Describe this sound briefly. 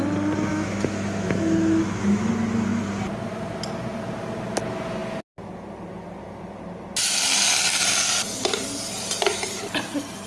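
Home cooking sounds over several short cut clips.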